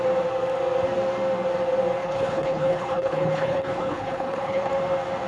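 Motorized roller shades lowering together, their motors giving a steady, even hum.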